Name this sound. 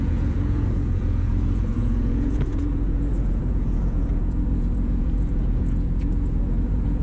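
boat engine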